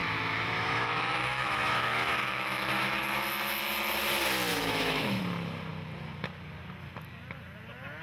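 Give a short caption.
Two drag-racing passes by small-tire street cars at full throttle.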